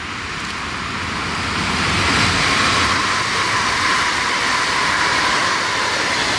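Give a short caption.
Newag Impuls electric multiple unit passing on the line.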